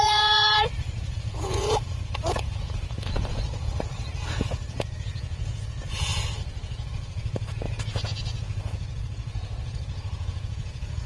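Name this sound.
balloon inflation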